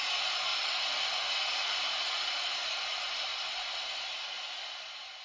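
Steady hiss of white noise, like static, fading out over the last two seconds.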